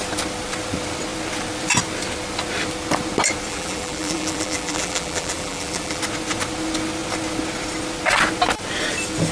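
Sparse light clicks and clinks of metal camshaft bearing caps and tools being handled and set down on a workbench: one about two seconds in, two close together a little after three seconds, and a short cluster near the end. A faint steady hum lies underneath.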